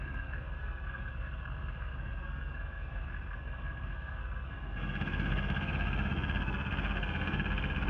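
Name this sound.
missile launch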